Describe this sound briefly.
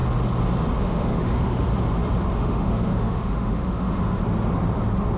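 Wind rushing and buffeting through the open front windows of a 2021 Tesla Model S Plaid at track speed, around 75–80 mph, mixed with tyre and road noise. A low hum wavers in pitch underneath.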